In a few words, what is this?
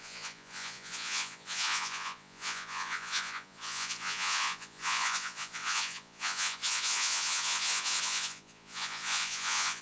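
maracas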